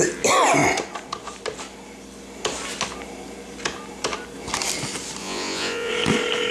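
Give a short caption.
A phone call being placed on speaker: scattered taps and short clicks.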